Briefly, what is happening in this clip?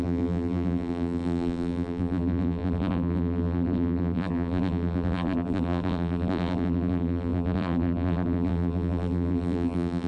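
Ponsse Buffalo forwarder's diesel engine running steadily under work, a constant low drone.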